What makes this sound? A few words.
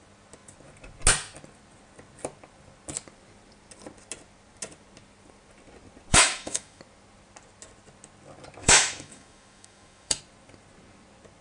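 rivet removal tool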